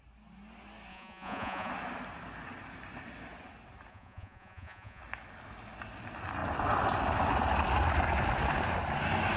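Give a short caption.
A sedan driven hard on a gravel road.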